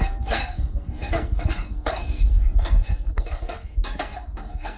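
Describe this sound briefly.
A steel spoon scraping and clinking against the inside of a stainless steel pot in quick, repeated strokes as it stirs grated coconut, chillies, spices and rice grains being dry-roasted.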